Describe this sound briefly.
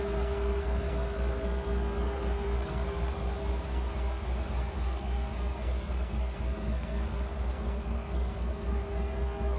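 Supercharged V8 in a custom 1968 Chevrolet C10 pickup idling steadily, with a low even pulse and a steady whine over it.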